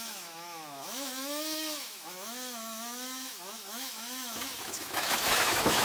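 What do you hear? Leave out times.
Chainsaw cutting into roof timbers, its engine pitch rising and falling over and over as it bites.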